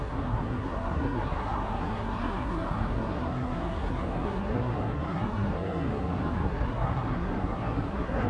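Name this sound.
traffic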